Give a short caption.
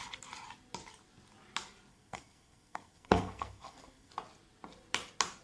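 A utensil stirring and scraping slime mixture around a clear plastic tub, in fast repeated strokes with a couple of short pauses.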